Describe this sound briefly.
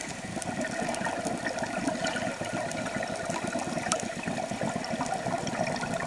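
Scuba diver breathing through a regulator, heard underwater.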